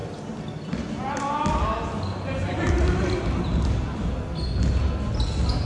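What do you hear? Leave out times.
Basketball game in a large gym: the ball dribbling on a hardwood court, players' footsteps and indistinct voices, all echoing in the hall.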